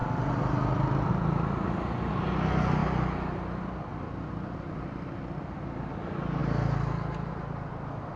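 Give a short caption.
Motor vehicles passing along the road close by, the sound swelling and fading away several times.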